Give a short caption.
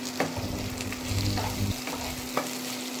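Chopped capsicum, tomato, chilli and onion sizzling in oil in a granite-coated nonstick pan, with a spatula stirring and scraping the pan several times, over a steady low hum.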